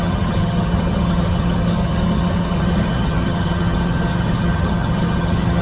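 Engine of a large tree-removal machine, likely a crane, running steadily with a constant low hum.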